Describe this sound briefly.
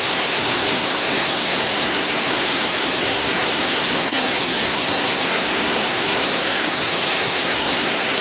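Waterfall: steady rushing of falling water.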